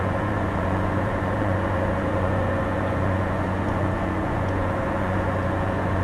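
Steady mechanical hum with a constant thin tone over an even rushing noise, unchanging throughout.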